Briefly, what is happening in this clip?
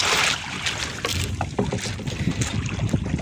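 Sea water lapping and slapping against the hull of a drifting wooden outrigger boat, in soft irregular splashes, with wind buffeting the microphone.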